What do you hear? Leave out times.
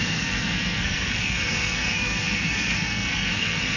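Cold-storage refrigeration system running with a steady hum from its compressor and fans while it is being charged with R-22 refrigerant it had run short of.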